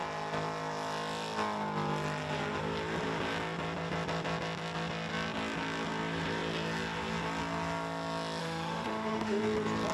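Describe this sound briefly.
Holden Commodore ute doing a burnout: its engine is held at high revs with the rear tyres spinning, and the revs waver, dipping and rising again a couple of times.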